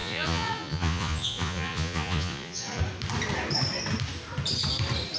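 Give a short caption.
Basketball bouncing on a hard gym court amid the chatter and shouts of players and spectators, in a large hall.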